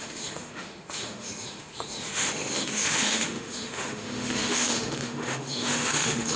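Cabbage leaves rustling and crackling as they are handled in a plastic basket, with a few light clicks before the rustling grows denser about two seconds in.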